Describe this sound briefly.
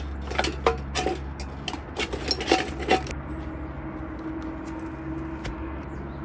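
Crinkling and light clattering as dog food is shaken out of a plastic pouch into a silicone bowl.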